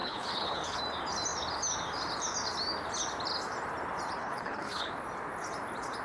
The Drive High Street Little Moor Highbury Brentwood Avenue Fairfield Road
The dawn-lit moon
hangs
in the cold of the frosted dawn
Motorway sound is unrelenting
Sparrows chat and robin sings
inside the traffic’s seething